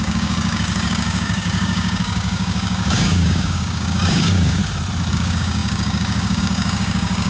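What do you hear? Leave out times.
Royal Enfield Continental GT 650's 648 cc parallel-twin engine idling in neutral through its stock exhaust, with several short throttle blips that briefly raise the revs.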